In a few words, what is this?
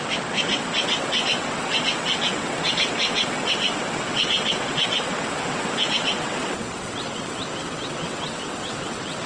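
rain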